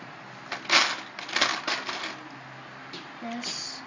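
Loose plastic Lego bricks clattering and clicking against each other, a quick run of sharp clicks lasting about a second and a half, as pieces are picked over for the next part of the build.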